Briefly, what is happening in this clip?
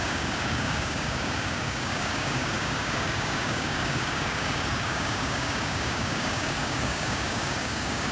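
Large waterfall and the churning floodwater below it rushing steadily: the river is in flood and rising fast.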